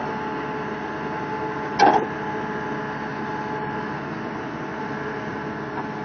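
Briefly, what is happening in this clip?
HAMAC TS series skid steer loader running steadily, its engine and hydraulics giving a constant hum with a whine, while its backhoe attachment digs in a trench. Three sharp knocks from the bucket and arm.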